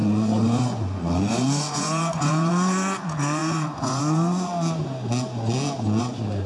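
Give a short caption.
FSO Polonez Caro rally car's engine revving hard, its pitch climbing and falling again and again as it is driven through gravel corners.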